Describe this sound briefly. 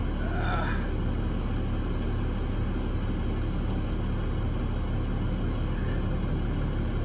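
Truck engine idling, heard from inside the cab under the dashboard as a steady low hum.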